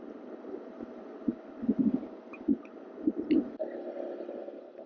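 Muffled rumble and a few soft, irregular thumps of wind buffeting and rubbing on a clip-on wireless microphone on a moving motorcycle rider. A steady low hum starts suddenly about four seconds in.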